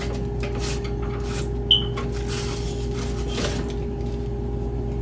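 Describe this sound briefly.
A foil-lined baking tray of cooked bacon on a wire rack being slid out of the oven, with light scraping and rattling over a steady hum.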